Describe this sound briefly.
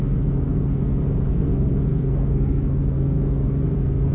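Helicopter in flight: a steady, loud engine and rotor drone with a constant low hum that does not change in pitch or level.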